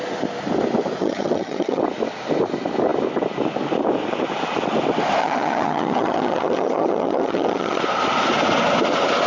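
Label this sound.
truck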